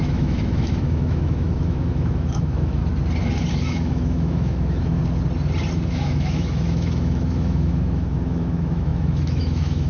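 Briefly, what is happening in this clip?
A fishing boat's engine and powered net hauler running steadily while a gill net is hauled aboard.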